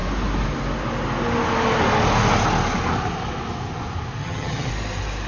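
A vehicle passing by: a noise that swells to its loudest about two and a half seconds in, with a faint falling whine, then fades, over a steady low hum.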